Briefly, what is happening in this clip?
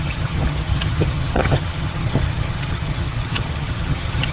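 Underwater ambience.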